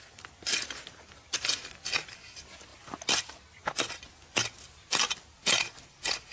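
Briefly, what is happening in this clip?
A long digging pole striking and prying into stony soil and layered rock.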